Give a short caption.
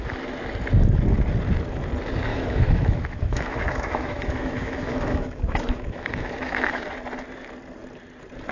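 Trek Marlin 6 hardtail mountain bike riding fast down a loose gravel trail: tyres rolling over gravel with the bike rattling, and wind buffeting the camera microphone.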